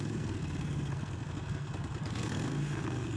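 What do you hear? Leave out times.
Harley-Davidson Forty-Eight's air-cooled V-twin running through Vance & Hines exhaust pipes at a steady, unchanging note, with its pulsing beat.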